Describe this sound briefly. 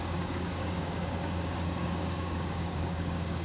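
Kubota DC-105X combine harvester running steadily as it cuts and threshes rice: a constant diesel engine hum under a dense mechanical whirr.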